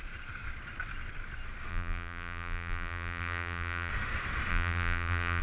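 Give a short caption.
Mountain bike rolling down a rough dirt singletrack, heard from a bike-mounted camera: wind buffeting the microphone and a steady low rumble of trail vibration, with clicks and rattles from the bike over bumps.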